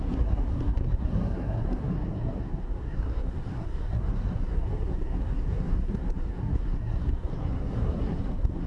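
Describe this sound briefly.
Airflow buffeting the camera microphone of a paraglider in flight.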